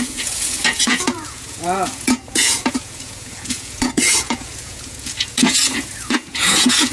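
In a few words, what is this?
stirring pot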